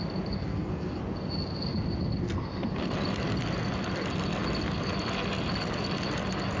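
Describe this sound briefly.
Fishing reel being wound in to retrieve a bottom rig, a steady whirring with a faint high whine from the reel, over a constant low rushing noise.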